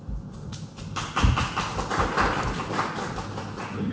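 Group of people clapping, starting about a second in and going on to the end, with a few dull thumps just before it starts.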